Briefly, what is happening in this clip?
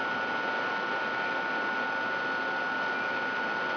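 Steady mechanical drone of running shop machinery, a constant noise with two steady whining tones.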